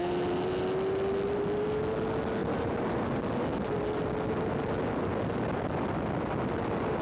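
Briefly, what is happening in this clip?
Honda CBR600RR inline-four engine at high revs under race riding, its pitch climbing and falling several times as the rider works the throttle through the corners, over a constant rush of noise.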